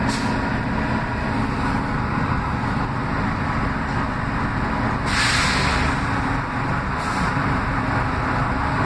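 Steady low drone of an Orion VII CNG bus's engine, heard from inside the passenger cabin as the bus stands at a light. A short air-brake hiss comes about five seconds in.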